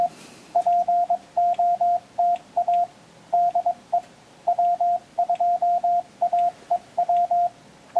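Penntek TR-45L CW transceiver sounding Morse code in a single steady tone, keyed in short dits and longer dahs. It is the radio's playback of a stored CW message memory: the operator's POTA call.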